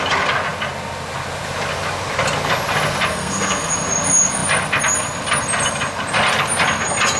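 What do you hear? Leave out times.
Heavy diesel earthmoving machines, a tracked Komatsu excavator and a crawler dozer, running and working, with a steady low engine drone and scattered clanks of steel on steel. A thin high whine wavers up and down in pitch above it.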